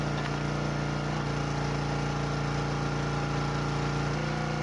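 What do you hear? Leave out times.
Small gas engine of a Champion 27-ton log splitter running steadily.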